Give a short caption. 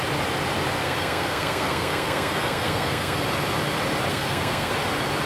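Steady hiss and whine of a camera drone's propellers.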